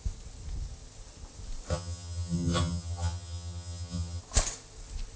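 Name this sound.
blender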